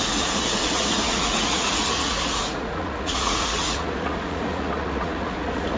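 Aerosol spray starch hissing from a can onto a shemagh to stiffen the fabric before ironing: one long spray of about two and a half seconds, then a short second spray of under a second.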